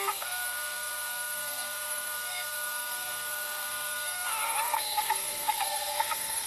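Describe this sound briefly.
CNC-converted Optimum BF20L milling machine cutting UHMWPE with a 10 mm four-flute carbide end mill, played back sped up sixfold.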